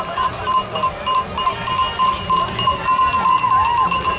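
A cowbell rung fast and steadily by spectators, a clear ringing note struck about four times a second, with the voices of the crowd rising around it about three seconds in.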